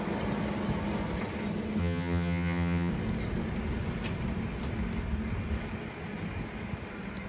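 Vehicle in motion: a steady motor hum over road and wind noise, growing somewhat quieter near the end.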